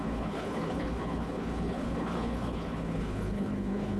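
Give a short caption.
Side-by-side UTV engine driven off-road over sand hills.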